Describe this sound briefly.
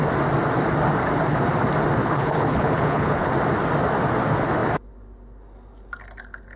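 A steady, even hiss from a cast iron pot steaming over a wood fire.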